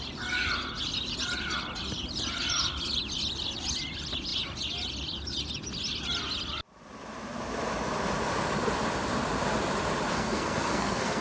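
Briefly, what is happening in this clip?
Aviary birds chirping busily.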